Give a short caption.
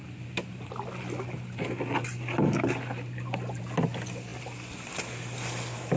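Canoe being paddled: paddle strokes swishing in the water and several sharp knocks of the paddle against the canoe's hull.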